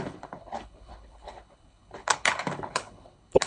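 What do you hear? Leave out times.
Beads being poured into a cardboard rain-stick tube, rattling down against the lolly sticks pushed through it: dense, fast clicking that comes in several pours with short gaps between.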